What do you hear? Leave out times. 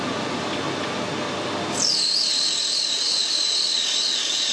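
Metal lathe turning down a brass hex bar, the cut giving a high, wavering whine over the running machine.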